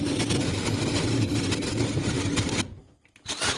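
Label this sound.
power drill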